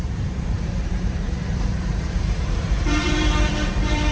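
A vehicle horn sounds a quick string of short honks about two and a half seconds in, over a steady low rumble of engine and road noise.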